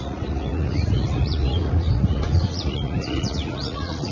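Birds chirping: many quick, high calls that sweep downward, repeated throughout, over a steady low rumble.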